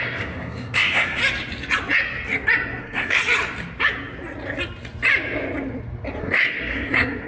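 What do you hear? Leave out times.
French bulldog puppies play-fighting, yapping out a long run of short, sharp barks and yips, often several in quick succession.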